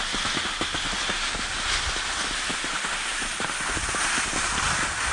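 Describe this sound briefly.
Skis sliding and scraping over snow: a steady hiss with many small scratches.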